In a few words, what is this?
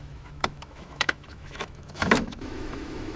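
cordless drill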